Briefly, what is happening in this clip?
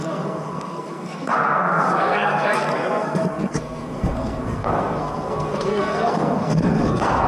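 Thuds of cricket balls being struck and landing in an indoor net hall.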